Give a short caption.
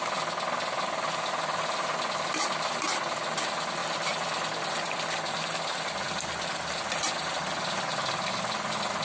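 Banana blossom in coconut milk boiling in a wok with a steady bubbling hiss.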